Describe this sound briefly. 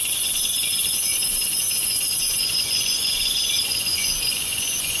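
Night insect chorus: rapid, evenly pulsed chirping keeps on throughout, with a higher shrill layer that swells and drops away in long stretches.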